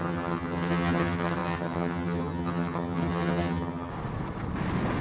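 Motorcycle ridden at road speed, heard from a handlebar-mounted camera: wind buffeting the microphone with the engine running underneath, steady throughout.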